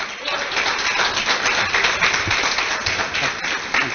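Audience applauding: a steady wash of many hands clapping that begins right as the last words end.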